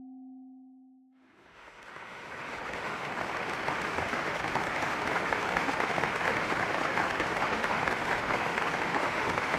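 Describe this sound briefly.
A gong is struck and rings with a steady, slowly fading tone.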